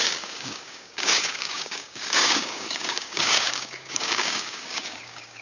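Dry, dead plantain leaves being stripped from the base of the plant's stem, crackling and tearing in a series of short bursts, roughly one a second.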